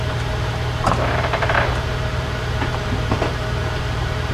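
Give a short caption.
Scattered small metallic clicks and taps as a set screw is fitted by hand into the handle nut of a Penn GTO 220 reel.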